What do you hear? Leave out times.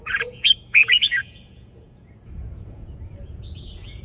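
Red-whiskered bulbul singing.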